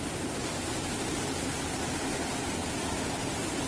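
Swollen, muddy floodwater of a river rushing and churning white over a drop, a steady loud rush of water.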